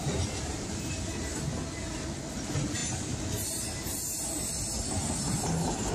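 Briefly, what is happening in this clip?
Train rolling past: the steady rumble and rattle of railcars on the rails.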